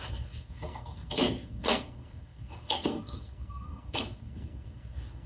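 Handling noise from a paper instruction manual and the chop saw: about five light, sharp clicks and paper crackles, scattered and irregular, over a faint low room hum.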